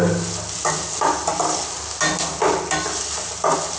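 Chopped carrot, beans and onion sizzling in oil in a stainless steel kadai while a metal spatula stirs them, scraping and knocking against the pan several times. The vegetables are being sautéed in the oil alone, without water.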